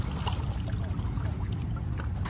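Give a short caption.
Wind rumbling steadily on the microphone over water lapping at the shore.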